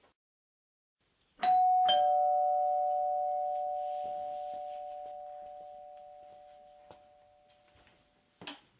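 Two-tone doorbell chime, ding-dong: a higher note, then a lower one, both ringing on and fading slowly over about six seconds. A couple of faint thumps follow near the end.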